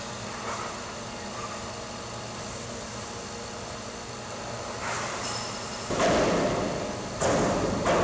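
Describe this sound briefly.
Sheet-metal guillotine shear running with a steady motor hum and a few isolated knocks.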